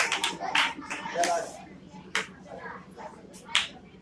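Hand clapping at about three claps a second that stops after the first second, followed by a few scattered claps, with children's voices in between.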